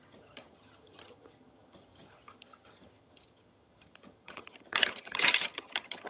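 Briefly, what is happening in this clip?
School supplies and their plastic packaging being handled: soft rustles and small clicks.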